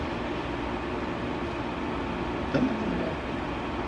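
Steady background hum of room noise, with one short vocal sound, falling in pitch, about three seconds in.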